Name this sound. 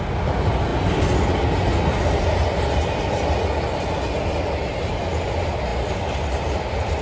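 freight train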